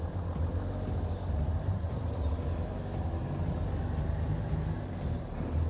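Unimog truck driving, its 5.7-litre turbo-diesel inline six running steadily with a loud low rumble.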